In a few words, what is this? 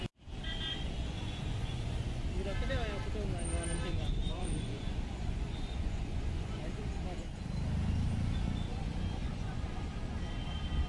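dam spillway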